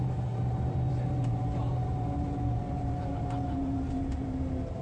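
DAF DB250LF double-decker bus heard from inside on the move: a steady engine drone under a drivetrain whine that slowly falls in pitch.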